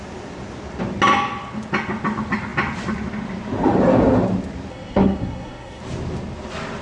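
Kitchen knocks and clatter from rolling out roti dough: a rolling pin knocking and rolling on a board. There are two sharp knocks, a run of lighter clicks between them, and a rubbing swell about three and a half seconds in.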